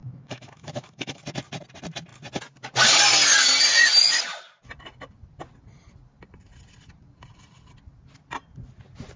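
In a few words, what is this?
power drill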